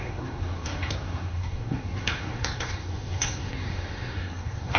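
A handful of light, sharp plastic clicks and taps as motorcycle O2 sensor wiring connectors are handled and plugged back together, over a faint low hum.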